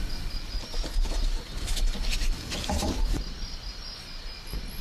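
Pliers turning a small rusty nut off a screw on a cast iron coin bank: small metal clicks and scrapes, with a louder scrape about two and a half seconds in.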